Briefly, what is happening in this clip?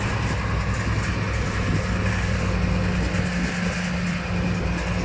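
A motor vehicle's engine running steadily with a low hum, under a steady hiss.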